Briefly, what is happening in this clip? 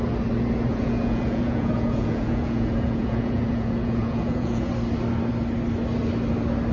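Steady low drone of an underground subway platform with no train moving: a constant hum with one held tone, unchanging in level throughout.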